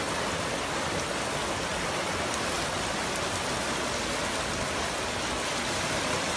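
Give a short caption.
Floodwater rushing down a street after heavy rain: a steady, loud rush of water.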